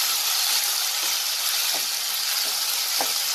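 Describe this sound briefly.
Cauliflower, capsicum and onion in chilli sauce sizzling in a nonstick wok as a wooden spatula tosses them. The steady frying hiss is broken by scattered knocks and scrapes of the spatula on the pan.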